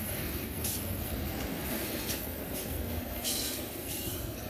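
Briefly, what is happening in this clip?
Norfolk Southern freight train rolling past, its steel wheels rumbling and clicking on the rail with bits of squeal.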